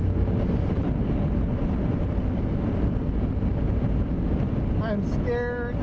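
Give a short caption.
Steady road noise of a car driving on a wet highway, tyre and engine rumble heard from inside the cabin.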